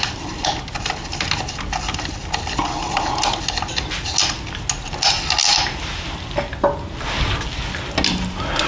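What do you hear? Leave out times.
Hand socket ratchet with an extension clicking in quick runs as a sprocket cover bolt is loosened and backed out.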